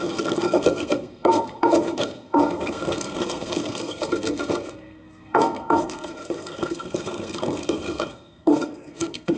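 Neem-wood pestle (ghota) stirring and scraping masala paste in a clay mortar (kundi). The pestle knocks sharply against the clay bowl six times, in irregular pairs, and the bowl rings after each knock.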